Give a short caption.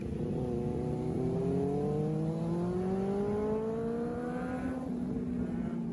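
Benelli 600i's inline-four engine through an Ixil aftermarket exhaust, revving up in long pulls and dropping back as the throttle closes or it shifts, again and again.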